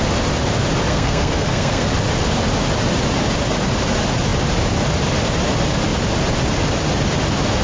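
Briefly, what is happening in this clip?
Waterfall cascading over rock boulders: a loud, steady rush of water.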